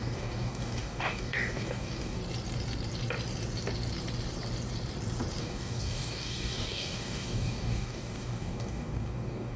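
A few sharp clinks of a wire whisk in a plastic mixing bowl, then waffle batter sizzling as it is poured onto the hot plate of a mini waffle maker. The hiss swells about five and a half seconds in.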